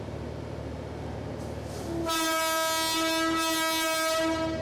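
Horn of the Yufuin no Mori diesel tourist train sounding one long steady blast on a single pitch, starting about two seconds in. Steady platform background noise comes before it.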